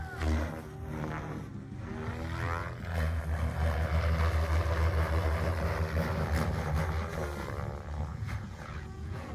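Goblin Raw 580 electric RC helicopter flying aerobatics: the rotor blades and motor whine, rising and falling in pitch as it swoops past. The sound is loudest through the middle and eases near the end.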